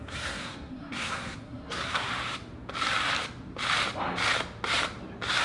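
Hand squeegee rubbed briskly back and forth over the paper transfer sheet of a vinyl floor stencil, burnishing it down onto the concrete: a quick run of scratchy rubbing strokes, about two or three a second.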